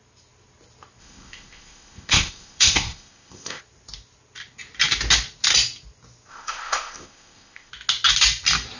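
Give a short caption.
Irregular clicks and taps of steel M3 screws and 3D-printed plastic parts being handled as the screws are fitted into a printed housing, with short quiet gaps between them.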